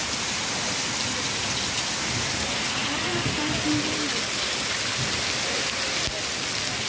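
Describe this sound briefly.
Heavy rain pouring steadily onto a flooded street, an even hiss of rain on standing water.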